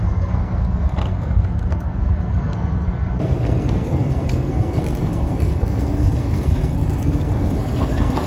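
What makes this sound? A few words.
traffic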